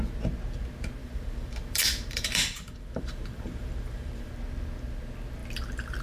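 An aluminium soda can being opened: a short hiss and a sharp snap of the tab about two seconds in. Near the end, carbonated apple soda starts pouring from the can into a glass with a steady fizz. A light knock comes just at the start.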